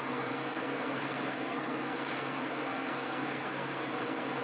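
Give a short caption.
Steady hum of an electric fan.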